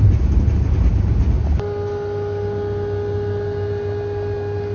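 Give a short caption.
Passenger train coach in motion: a loud, steady low rumble of the running train.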